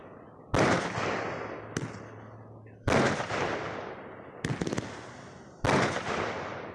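Aerial fireworks bursting: three loud booms about two to three seconds apart, each dying away over a second or two, with a quick cluster of smaller pops between the second and third.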